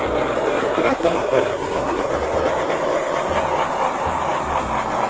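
Handheld butane torch flame hissing steadily, lit just after the start, as it is swept over wet epoxy resin to pop surface bubbles.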